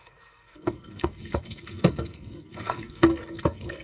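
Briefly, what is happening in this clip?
Washing up at a small stainless-steel sink: a glass bowl is scrubbed with a sponge, with a few sharp glass clinks.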